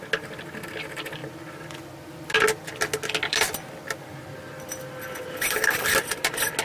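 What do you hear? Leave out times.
Handling noise of lamp parts being reassembled: a black electrical cord being fed through a chrome gooseneck lamp arm and a metal base cover, with scattered clicks and taps and light metallic rattling.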